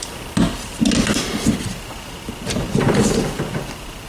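A reassembled Honda Accord starter motor being handled on a cloth-covered workbench: a few light knocks as it is moved, then a short run of quick clicks from a ratchet wrench turning a nut on its solenoid end.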